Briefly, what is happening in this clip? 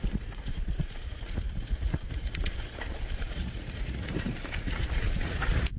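Wind buffeting the camera microphone and the rumble and rattle of a mountain bike running fast down a rough dirt singletrack.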